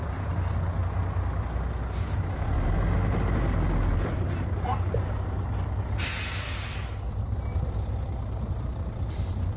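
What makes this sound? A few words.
diesel engine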